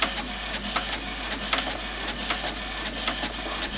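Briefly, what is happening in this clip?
HP Photosmart C4485 inkjet all-in-one copying a document.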